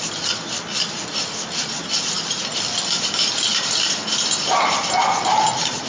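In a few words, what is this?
dog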